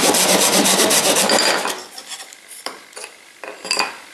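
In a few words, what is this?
hand saw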